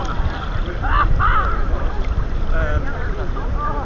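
Choppy sea water lapping and sloshing around a camera held at the surface, with a steady low rumble, and faint voices of nearby swimmers, loudest about a second in.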